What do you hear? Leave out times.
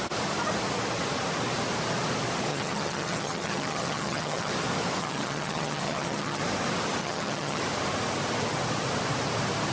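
Steady rushing of water from a cave waterfall, an even noise that holds at one level throughout.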